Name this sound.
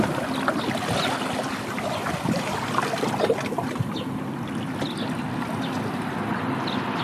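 water waves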